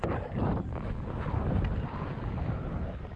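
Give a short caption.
Ice hockey skate blades gliding and carving on outdoor rink ice, with sharp clicks of the stick and puck on the ice.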